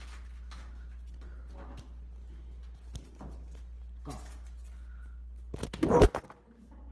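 A phone's microphone fumbled and knocked as the phone is dropped: a loud, sudden clatter about six seconds in, with scattered voices of children in a room and a steady low hum.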